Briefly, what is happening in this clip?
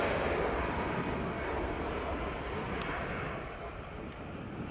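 Airbus A320 jet engines during the landing roll after touchdown.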